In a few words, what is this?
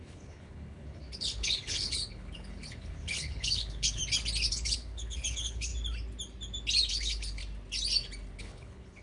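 lovebird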